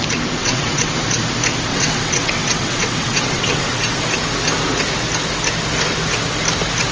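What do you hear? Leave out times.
Warmink (Wuba) mechanical mantel clock ticking steadily, with evenly spaced, even beats.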